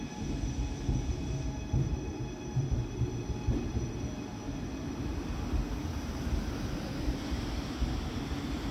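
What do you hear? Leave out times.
Alstom Coradia Meridian (ETR 526) electric multiple unit pulling in along the platform.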